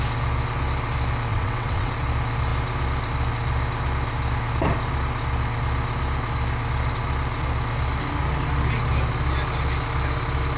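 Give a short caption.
Liebherr mobile crane's engine running steadily while hoisting a load.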